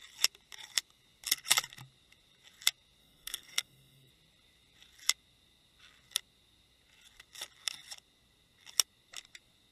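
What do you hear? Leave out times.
Sharp irregular clicks and knocks, some single and some in quick rattling clusters, picked up through the housing of an underwater camera rig drifting over the sea floor.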